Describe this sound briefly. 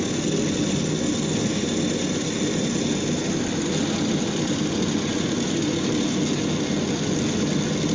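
Horizontal metal-cutting band saw starting up and running steadily, cutting through steel stock.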